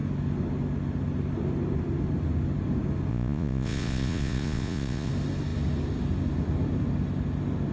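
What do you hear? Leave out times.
Oxygen-fed ozone generator running with a steady low hum, broken by hisses of gas.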